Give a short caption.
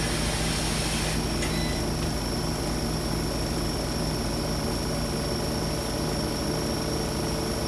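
Scania OmniCity city bus heard from inside the passenger cabin while driving: a steady low engine and road rumble.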